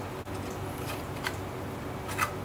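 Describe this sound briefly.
Scattered light clicks and taps as a 4L60E transmission's aluminium valve body is handled and set in place on the case, over a steady low hum.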